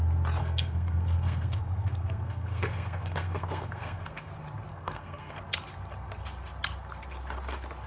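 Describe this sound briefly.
Close-up eating sounds of Chinese takeout: chewing and mouth noises with scattered clicks and scrapes of a plastic fork in a styrofoam container.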